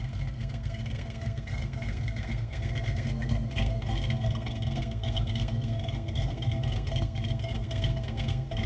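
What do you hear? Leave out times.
Saleen Mustang's 5.0 V8, rebuilt with a B303 cam and 1.7 roller rockers, idling steadily.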